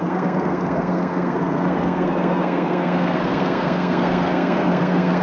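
Steady low hum of a bass boat's bow-mounted electric trolling motor, with an even hiss underneath, growing slightly louder about two-thirds of the way through.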